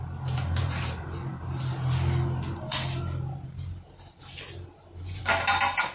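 Folded paper sheets being handled and rustled, with a sharp tap about two and a half seconds in and a burst of crinkling near the end, over a low steady hum.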